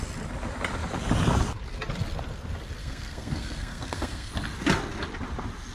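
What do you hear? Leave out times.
Mountain bikes passing one after another on a dirt forest trail: tyres over dirt and roots, with frequent clicks and rattles from the bikes.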